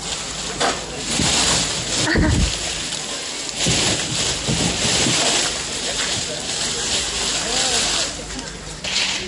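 Indistinct voices in the background, broken by a few sudden louder sounds; the loudest comes about two and a half seconds in.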